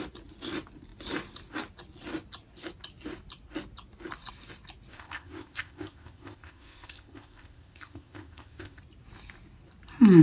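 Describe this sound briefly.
A seasoned pork rind being chewed.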